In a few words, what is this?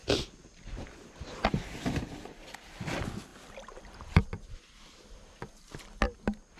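zipper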